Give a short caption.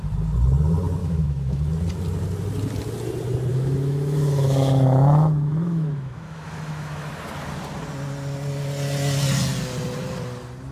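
Dodge Challenger SRT's V8 idling steadily.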